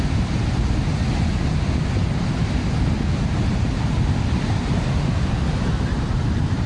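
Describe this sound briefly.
Hot volcanic mudflow (lahar) rushing down a river channel: a steady, loud rushing noise, heaviest in the low end.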